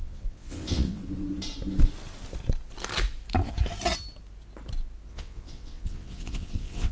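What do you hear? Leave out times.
Close-miked sounds of deer heart being handled and cut on a wooden cutting board: scattered taps and clicks as the slices are set down and moved.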